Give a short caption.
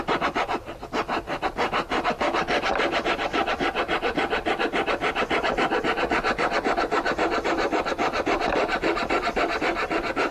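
Coping saw cutting along the molded profile of a piece of base trim to cope an inside corner.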